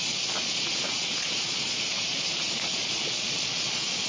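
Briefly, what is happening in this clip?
Steady high-pitched chorus of insects, like crickets, trilling without a break.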